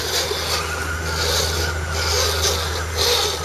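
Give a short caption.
Radio-controlled scale crawler trucks creeping over rock: a faint electric-motor whine with repeated rasping scrapes of tyres on stone, over a steady low hum.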